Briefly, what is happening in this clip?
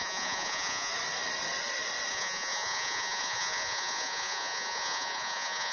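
Steady, loud rushing noise like static.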